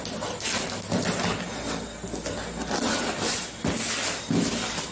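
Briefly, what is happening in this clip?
Packing tape on a cardboard box being slit with a knife and the flaps pulled open: a run of scrapes, crackles and knocks of tape and cardboard.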